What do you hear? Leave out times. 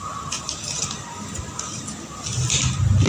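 Knife tip picking and scraping at the eye of a husked coconut to bore a hole through it: faint, irregular clicks and scratches.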